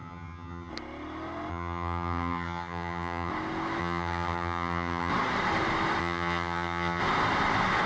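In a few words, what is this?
motorcycle engine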